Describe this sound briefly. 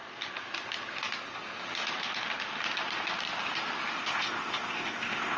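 OO gauge model train running over model track: wheels give irregular sharp clicks at rail joints and points over a steady rolling noise. The clicks come faster and the running noise grows louder as it draws near.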